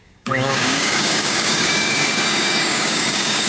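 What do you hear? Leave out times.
A quick run of about seven light, sharp taps.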